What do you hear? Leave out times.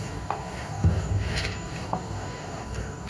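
Kitchen knife knocking on a plastic cutting board while boiled egg whites are sliced.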